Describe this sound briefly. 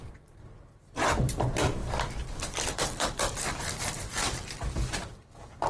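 2024 Topps Series 1 card packaging being torn open and handled: a string of short rips and crinkles.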